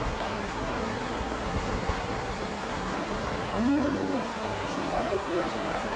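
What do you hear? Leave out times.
Mountain stream rushing steadily over its stony bed.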